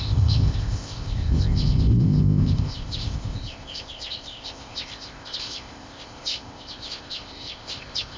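Small songbirds chirping in many short, quick, high calls. Under them, for the first three and a half seconds, a low rumble runs, then cuts off suddenly.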